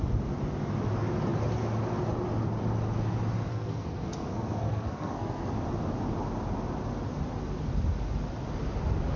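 Steady city road-traffic noise, a low rumble and hiss of vehicles, with an engine hum that fades out about halfway through.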